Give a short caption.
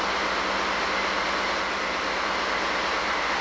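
DD16 diesel-hydraulic locomotive standing with its engine idling: a steady, loud running sound with a low hum.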